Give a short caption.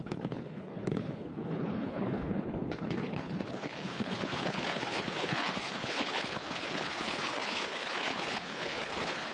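Pirotecnia Vulcano fireworks display: dense, continuous crackling from gold crackling effects, packed with sharp pops.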